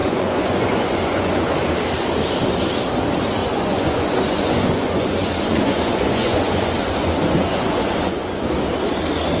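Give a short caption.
Steady noisy din of radio-controlled drift cars running and sliding on a hall floor, their electric motors and hard drift tyres mixed with the hall's background noise.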